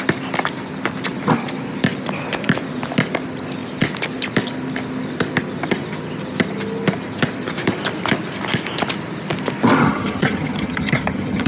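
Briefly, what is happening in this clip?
Basketball dribbled on a concrete court.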